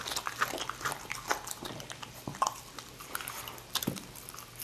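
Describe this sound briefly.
Dog chewing and biting pieces of roast beef, a steady run of small wet clicks and crunches as it works the meat.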